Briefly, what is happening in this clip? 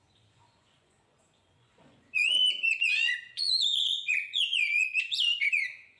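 Oriental magpie-robin (kacer poci) singing loud, quick runs of whistled notes in two phrases.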